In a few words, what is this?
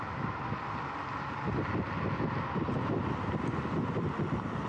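wind noise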